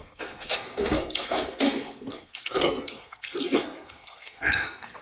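Two people slurping and chewing wide mianpi noodles: several loud wet slurps, one after another.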